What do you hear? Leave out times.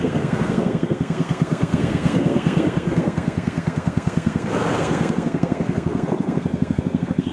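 Motorcycle engine running with a fast, even pulse, mixed with wind noise on the microphone.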